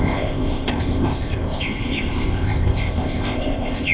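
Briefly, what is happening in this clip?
Small birds chirping and calling.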